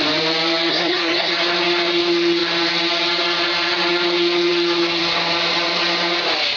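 Electric palm sander running steadily with an even hum, scuff-sanding the first coat of finish on oak stair treads so the next coat will adhere; it starts just after the beginning and stops near the end.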